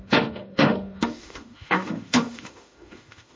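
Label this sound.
hammer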